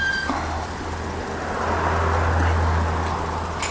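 Single-cylinder motorcycle engine of a BMW G 650 GS Sertao running at a low, steady rumble while the bike moves slowly. A short high-pitched squeak comes at the very start.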